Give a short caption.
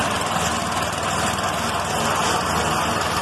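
Small petrol engine of a portable concrete mixer running steadily.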